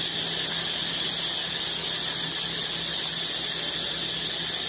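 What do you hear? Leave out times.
Steady high-pitched drone of insects, unbroken throughout, with a low steady hum underneath.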